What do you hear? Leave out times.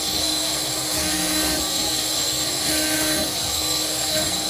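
Shapeoko XXL CNC router's spindle running with a steady high whine as a V-bit carves letters into a wooden board.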